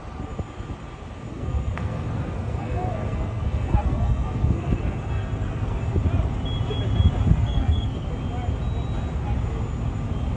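Low steady rumble of fire engines running, with distant voices calling over it. A short run of high beeps sounds about seven seconds in.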